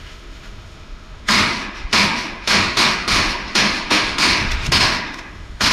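A machete chopping a wild coot on a metal wire grate: about eleven sharp blows, roughly two a second, starting about one and a half seconds in, with a faint metallic ring between them.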